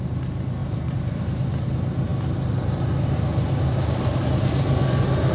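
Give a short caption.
A lash-up of four Union Pacific GE diesel-electric locomotives, led by a C45ACCTE, approaching at speed at the head of a long freight train. A steady low engine drone grows louder as the units draw near, with wheel and rail noise rising alongside it.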